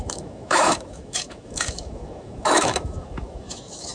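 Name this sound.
scoop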